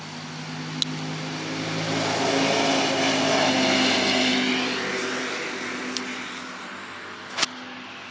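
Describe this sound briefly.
A side-by-side UTV's engine passing by on the road.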